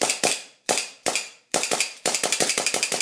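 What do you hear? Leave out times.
Custom Kimber 1911 gas blowback airsoft pistol firing, each shot a sharp crack.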